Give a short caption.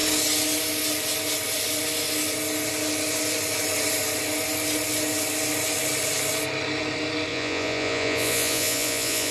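Wood lathe running with a steady motor hum, under a continuous rubbing hiss of the spinning wooden workpiece being worked. The hiss thins out briefly a few times.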